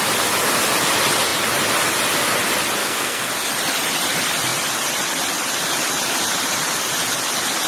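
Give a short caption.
Steady rush of a rocky woodland stream tumbling over small cascades and falls.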